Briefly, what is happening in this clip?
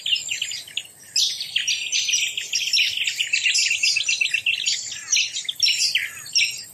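Many birds chirping and chattering without pause, high-pitched, in rapid runs of notes.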